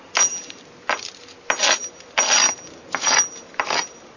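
A steel claw hammer strikes a frozen marshmallow Peep on concrete about six times, in sharp clinking blows, several with a short metallic ring. The Peep is frozen hard and brittle from liquid propane.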